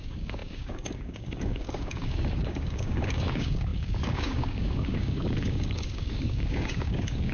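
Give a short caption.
Mountain bike riding fast down a dirt trail, heard from the rider's camera: wind rushing over the microphone, tyres rolling, and frequent knocks and rattles from the bike over bumps.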